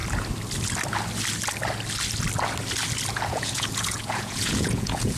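Footsteps wading through shallow water and wet grass: an irregular run of small splashes and sloshes.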